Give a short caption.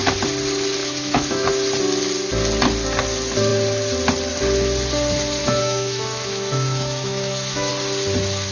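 Sliced shiitake mushrooms sizzling in oil in a nonstick frying pan, stirred with a silicone spatula that gives light scattered clicks against the pan.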